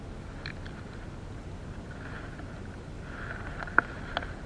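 Handling noise while dealing with a freshly caught fish on concrete: a few sharp clicks and taps, the loudest about four seconds in, followed by two smaller ones, over faint steady background noise.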